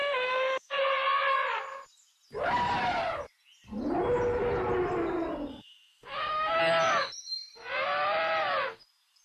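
A string of about six elephant trumpet calls, each a second or so long with short gaps between, several rising then falling in pitch. Each starts and stops abruptly.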